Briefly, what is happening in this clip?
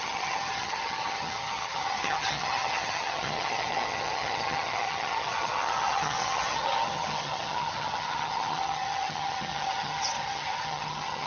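Handheld hair dryer running steadily on a wet dog's fur: a constant rushing hiss with a thin steady tone from its motor.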